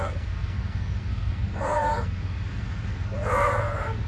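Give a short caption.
Stranded seal pup calling.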